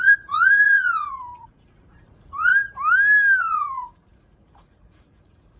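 Moluccan cockatoo whistling the same two-note phrase twice, about two and a half seconds apart. Each phrase is a short upward note followed by a longer note that rises and then slides down.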